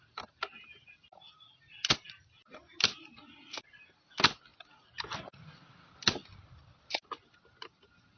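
A string of irregular sharp clicks and crackles, a dozen or so spaced unevenly, some much louder than others, with a faint hiss between them.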